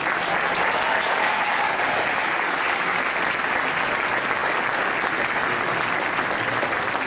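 Audience applauding, a steady dense clapping that starts at once and holds level throughout.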